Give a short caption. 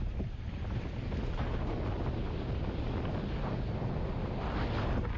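Heavy wind buffeting the microphone: a loud, steady rush with a deep low rumble, as from a camera moving fast on a descent.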